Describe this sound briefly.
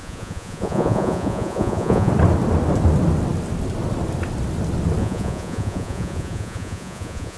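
Steady rain.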